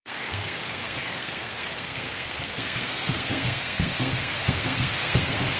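Steady hiss of forest ambience, with a faint high pulsing tone above it. Soft low thumps come in from about three seconds in.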